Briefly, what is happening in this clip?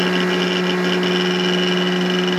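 Benchtop key duplicating machine's electric motor and cutter wheel running with a loud, steady hum.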